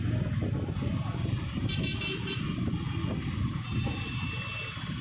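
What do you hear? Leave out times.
Street traffic heard from a motorbike, a steady low rumble under several vehicle horns.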